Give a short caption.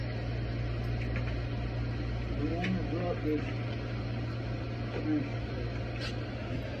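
Steady low road and engine noise inside a moving car's cabin.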